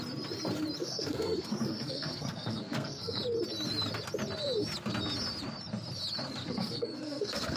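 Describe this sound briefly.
Domestic pigeons cooing repeatedly in a wooden nest box.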